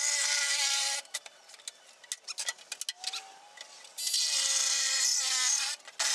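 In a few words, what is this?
power saw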